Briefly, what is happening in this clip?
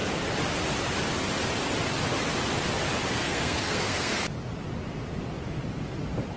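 Waterfall close to the microphone: a loud, even rush of falling water.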